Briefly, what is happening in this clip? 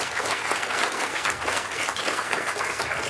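Audience applause, a dense steady clatter of many hands clapping that breaks out all at once and keeps going.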